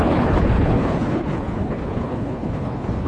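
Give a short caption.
Heavy surf in a rough sea, with waves surging up and breaking several times, and wind buffeting the microphone.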